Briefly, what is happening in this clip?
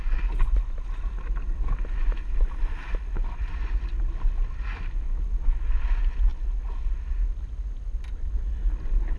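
Waves slapping irregularly against the hull of a jet ski on open water, over a constant low rumble of wind on the microphone.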